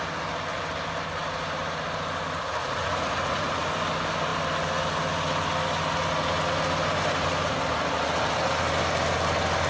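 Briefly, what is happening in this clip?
Large farm tractor's diesel engine running steadily under load while pulling a cultivator, a broad rushing noise over a low hum.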